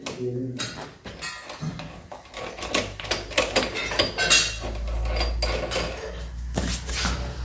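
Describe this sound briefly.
Metal engine parts clinking and knocking as they are handled and fitted on a motorcycle engine's open aluminium crankcase half.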